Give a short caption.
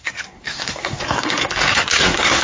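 Clear plastic bag rustling and crinkling as a hand rummages in it. A few light clicks come first.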